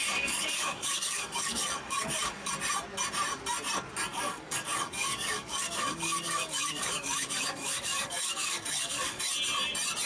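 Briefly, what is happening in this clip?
Steel hand tool filing and scraping along a steel boti blade in rapid, repeated strokes, rasping off rust and dressing the edge.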